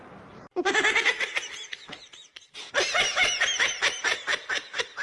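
A person laughing in quick repeated bursts: a short run about half a second in, then a longer run of about five or six laughs a second.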